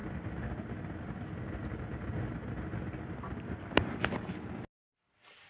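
Steady hum and rush of a running Lennox furnace's air handler, with two sharp clicks about three and a half seconds in; the sound cuts off suddenly about a second later.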